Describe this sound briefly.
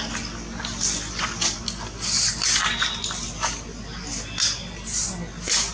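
Scattered soft clicks and wet smacks with a few faint high squeaks, from long-tailed macaque mothers and their suckling infants.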